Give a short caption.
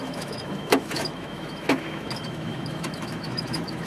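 Old four-wheel-drive vehicle running over a rough dirt road, heard from inside the cabin: a steady engine-and-road drone.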